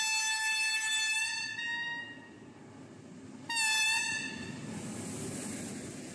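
V100-family diesel locomotive (DB class 212) sounding its horn twice, a long blast of about two and a half seconds and then a short one, as it approaches. Its diesel engine then runs loud as it passes close by, fading near the end.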